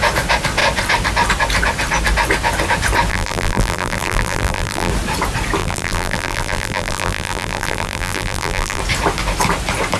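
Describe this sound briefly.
Small terrier panting quickly and steadily with its tongue out, faint: out of breath from hard play.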